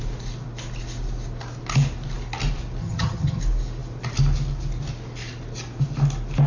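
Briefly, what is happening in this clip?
Baseball trading cards being flipped off a stack by hand, one card after another, with several sharp snaps and rustles as each card is slid off.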